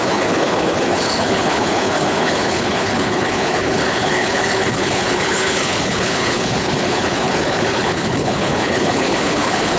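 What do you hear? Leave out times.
Canadian Pacific freight train passing at speed.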